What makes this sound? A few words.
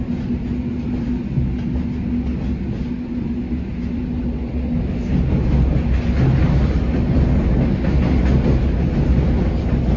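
train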